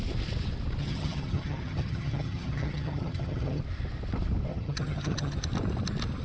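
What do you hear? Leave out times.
Wind rumbling on the microphone of a cyclocross bike ridden over a muddy course.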